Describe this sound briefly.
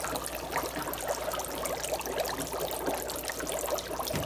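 Dry ice bubbling in water as the carbon dioxide boils off: a steady fizz of many small pops.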